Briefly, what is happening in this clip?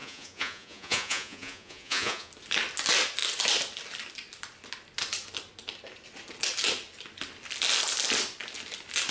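Clear plastic packing tape being picked at, cut with scissors and peeled off a cardboard box, crackling and tearing in a string of noisy bursts.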